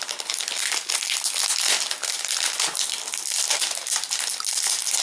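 Plastic wrapper of a chocolate wafer bar crinkling in a rapid run of crackles as it is worked at to get the stubborn packaging open.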